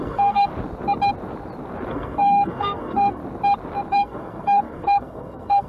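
Metal detector giving a run of short, irregular beeps on one mid-pitched tone, with one longer beep about two seconds in, as the coil is swept over a metal target in a freshly dug hole.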